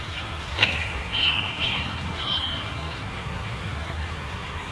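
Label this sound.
river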